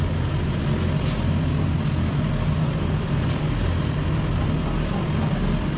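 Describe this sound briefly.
Steady low mechanical hum of kitchen machinery, even and unbroken, with a few faint clinks now and then.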